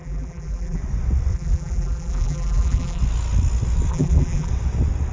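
Wind buffeting the microphone in a gusting low rumble, over the noise of street traffic; a hiss swells about two and a half to three and a half seconds in.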